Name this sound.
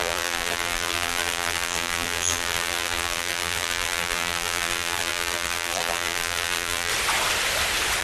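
wading water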